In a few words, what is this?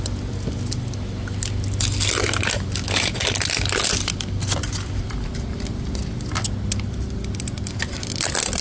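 plastic wrap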